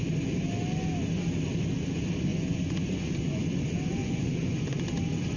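Airliner cabin noise in flight: a steady, even rumble of engines and airflow, heaviest in the low range.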